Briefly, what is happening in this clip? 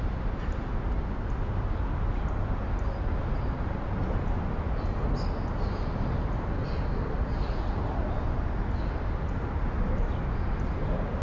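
Steady low rumble of distant city traffic, with small birds chirping now and then above it.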